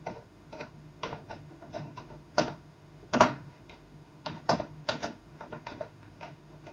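Computer keyboard keys being typed one by one: slow, irregular clicks, with a few louder strokes, over a faint steady low hum.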